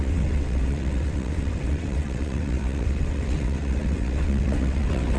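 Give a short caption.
Steady, loud rushing noise of airflow and engines inside a C-17 Globemaster III's cargo hold with the rear ramp open in flight, heaviest in the low rumble.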